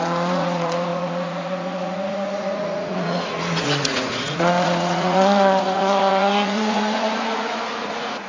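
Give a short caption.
Rally cars on a gravel forest stage passing one after another, engines revving hard with the pitch rising and falling as they lift off, change gear and power out of the bend.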